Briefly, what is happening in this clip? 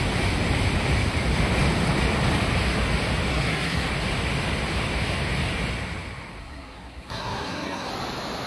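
Heavy rain with the rush of N700-series Shinkansen trains passing through a station at speed.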